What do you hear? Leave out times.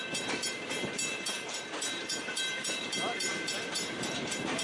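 Freight cars of a long train rolling past a level crossing with steady wheel rumble and clatter over the rails, under a level-crossing bell ringing.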